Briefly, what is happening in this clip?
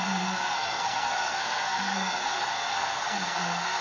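Handheld hair dryer blowing steadily at constant strength, drying a glued decoupage plate.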